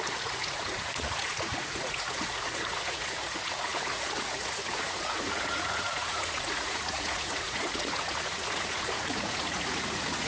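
Small mountain stream running steadily over rocks, a constant even rush of water.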